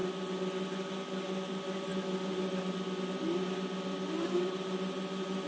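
Steady hum made of several constant tones, as from a fan or electrical appliance running. It stays even throughout, with no distinct strokes.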